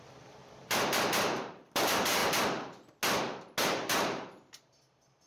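A faint shot-timer beep, then about a second and a half later an HK45 Compact .45 pistol fires a rapid string of shots in several quick bursts, the shots about a fifth of a second apart, each ringing out on the range.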